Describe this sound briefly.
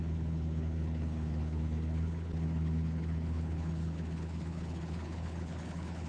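Kubota DC-93 rice combine harvester running steadily while cutting rice, its diesel engine giving a constant drone.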